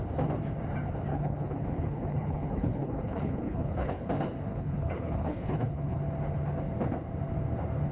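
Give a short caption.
Running sound of a Kintetsu 5200 series electric train heard aboard motor car Mo 5257 at speed: a steady rumble with wheels clattering over rail joints.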